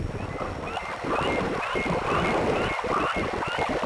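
A flock of geese honking over and over from about a second in, over a constant low rumble.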